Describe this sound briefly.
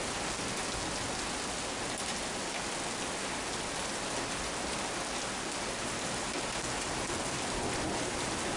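Heavy thunderstorm rain falling steadily on pavement and parked cars, with a few sharp ticks of single impacts now and then.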